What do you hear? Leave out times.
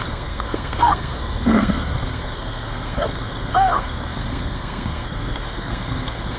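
Young Bengal kittens mewing faintly: several short, high calls that arch up and down in pitch, spread out at irregular intervals.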